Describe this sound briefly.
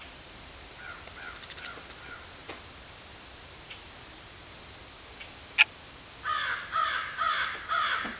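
A crow cawing: a few faint caws early on.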